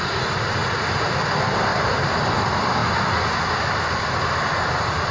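Highway traffic passing close by: a rushing tyre-and-engine noise that swells to a peak about halfway through and then eases off as a vehicle goes past.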